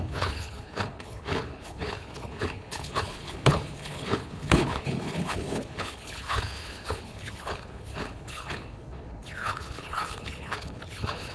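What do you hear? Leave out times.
Hard, powdery freezer frost being bitten and chewed, giving many sharp, irregular crunches, with a few brief squeaks.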